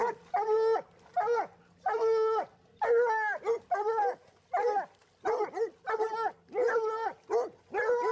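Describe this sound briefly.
Hound puppies baying.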